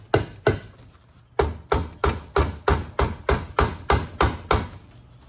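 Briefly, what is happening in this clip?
Mallet striking the rusty aluminium tail housing of a Subaru 4EAT automatic transmission to break it free of its corroded dowel pins.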